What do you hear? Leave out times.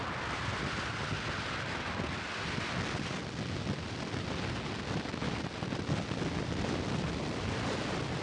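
Steady rushing tyre and wind noise from a moving car, with the hiss swelling and easing now and then.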